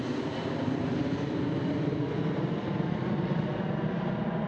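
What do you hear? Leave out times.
Boeing E-3 Sentry, a four-engined jet, flying past overhead.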